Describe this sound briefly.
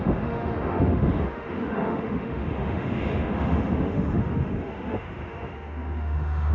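Jet airliner climbing out after take-off: a loud, rough engine roar with surging rumble and a faint high whine slowly dropping in pitch.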